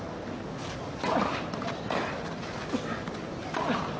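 Tennis ball struck by rackets and bouncing on the court during a rally: four sharp pops a little under a second apart, the first and last the loudest.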